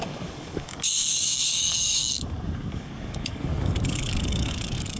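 Conventional trolling reel's drag screaming as a hooked fish strips line. A loud high buzz starts about half a second in and cuts off a second and a half later, then returns fainter near the end over the low rumble of the boat's outboard and the water.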